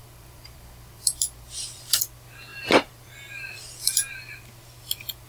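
Computer keyboard keys and mouse buttons clicking as keyboard shortcuts are entered. There are about eight short sharp clicks, several in quick pairs, and one louder click about two and a half seconds in.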